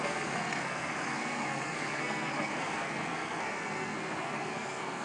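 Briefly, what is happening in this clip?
Alexander Dennis Enviro 500 MMC double-decker bus moving slowly past at close range.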